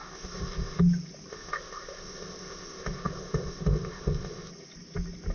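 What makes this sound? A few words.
underwater knocks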